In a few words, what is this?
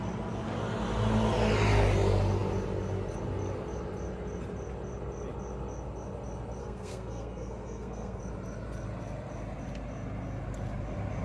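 passing vehicle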